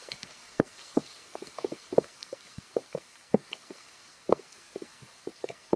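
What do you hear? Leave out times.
Rain drips landing close to the microphone.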